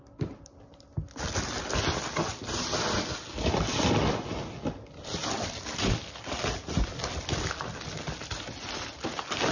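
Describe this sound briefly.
Plastic and paper packaging crinkling and rustling in irregular bursts as it is torn open and handled.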